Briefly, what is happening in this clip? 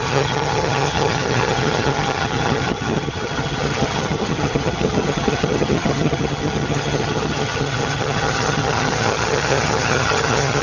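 Car engine idling, heard up close in the engine bay beside the drive belts and alternator, with a steady mid-pitched hum over the engine noise.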